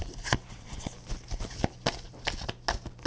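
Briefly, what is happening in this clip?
A deck of cards being shuffled by hand.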